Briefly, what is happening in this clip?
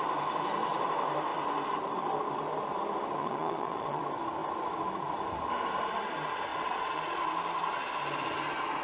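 Radio-controlled model truck driving along the track, its small drive motor and gearbox giving a steady whine and hum.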